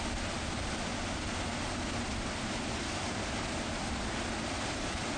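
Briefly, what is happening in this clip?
Steady rushing of the Lachine Rapids on the St. Lawrence River, whitewater breaking over large standing waves; an even, unbroken noise.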